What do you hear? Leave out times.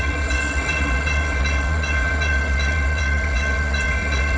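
Approaching Norfolk Southern freight train.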